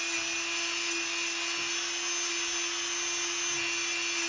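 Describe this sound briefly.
Dremel rotary tool running at a steady high speed, its small brush wheel scrubbing old graphite-and-tallow residue out of the spring slots of a grand piano action's wooden repetition levers.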